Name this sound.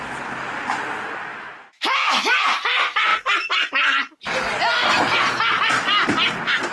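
laughter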